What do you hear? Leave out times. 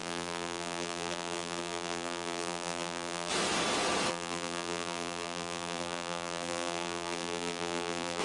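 Staple wire production line machinery running with a steady, even hum and a faint steady tone, with no separate strokes or strikes.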